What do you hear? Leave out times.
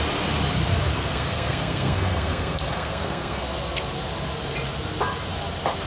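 Metal spoon and fork clinking against a glass plate while eating.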